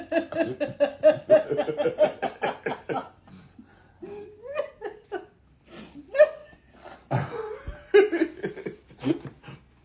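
A woman laughing hard in rapid, repeated 'ha-ha' bursts, which thin out after about three seconds into scattered laughs and chuckles.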